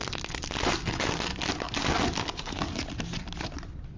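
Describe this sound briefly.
Plastic cello wrapper of a trading-card pack being torn open and crinkled by hand.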